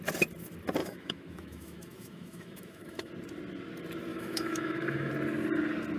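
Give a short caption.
Clicks, knocks and rattles of hand work on a BMW E46's fuel pump assembly in the tank opening: a metal rod and the plastic pump housing clatter against the tank.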